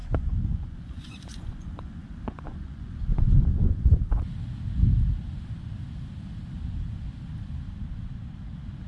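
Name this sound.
wind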